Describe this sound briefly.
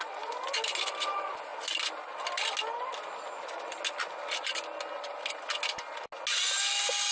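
Black walnut boards being handled and set up on a workbench and table saw: scattered wooden knocks and clatter.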